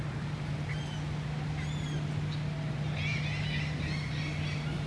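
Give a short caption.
Gulls calling overhead: a few short cries.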